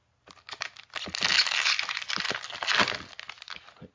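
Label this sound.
booster pack wrapper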